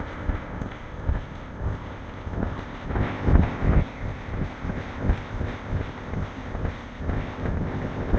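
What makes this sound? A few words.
model airplane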